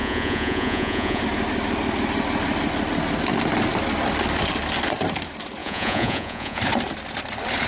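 Massey Ferguson 2640 tractor's diesel engine running as the tractor rolls onto an old fibreglass boat hull. From about three and a half seconds in, the hull cracks and splinters under the wheel in a series of sharp cracks and crunches.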